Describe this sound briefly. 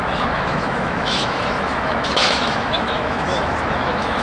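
Outdoor ambience at an athletics track: distant voices over steady background noise, with a few brief sharp clicks or taps scattered through.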